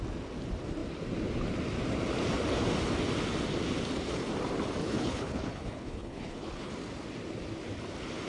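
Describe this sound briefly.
Sea waves washing against a rocky shoreline, swelling and fading in several long surges.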